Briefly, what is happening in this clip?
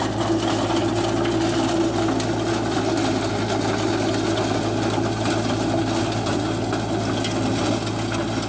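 Captain mini tractor's diesel engine running steadily under load, driving a Captain rotary tiller that churns through the soil. A few sharp clicks stand out over the steady engine note.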